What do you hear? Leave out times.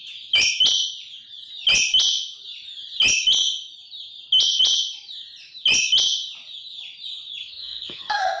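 Female rain quail calling.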